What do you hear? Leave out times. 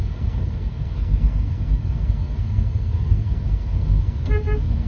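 Steady low rumble of a taxi driving through town traffic, heard from inside the cabin.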